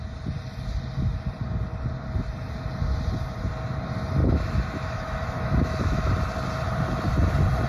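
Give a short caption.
Large John Deere tractor's diesel engine running under load as it pulls a row-crop planter, growing steadily louder as it approaches.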